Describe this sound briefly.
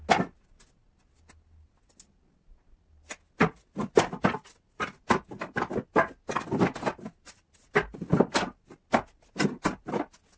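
Wooden offcuts knocking and clattering against one another as they are lifted and shuffled about in a scrap bin. The knocks come in irregular clusters, with short lulls in between.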